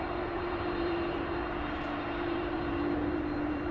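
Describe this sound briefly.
Airbus Beluga A300-600ST's twin General Electric CF6-80C2 turbofans running during takeoff: a loud, steady jet roar with two steady low droning tones under it.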